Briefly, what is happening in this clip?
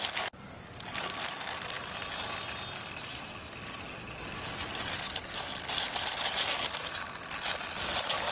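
Plastic wheels of a toy car rolling as it is pushed by hand along rough concrete: a continuous gritty rattle.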